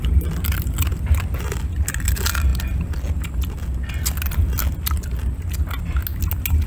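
Close-up chewing and crunching of cooked crab, the shell cracking in many short, sharp clicks and crackles.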